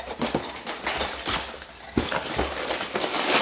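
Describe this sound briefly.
A cardboard Lego box being opened by hand.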